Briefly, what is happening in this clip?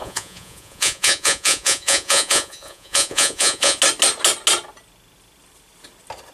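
Metal clattering and knocking as a wire-wrapped baffle is worked into a motorcycle exhaust pipe.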